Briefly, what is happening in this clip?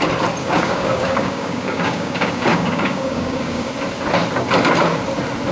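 Tracked hydraulic excavators working: a diesel engine running with a steady whine, broken by irregular clanks and scrapes of the bucket and steel tracks on rubble.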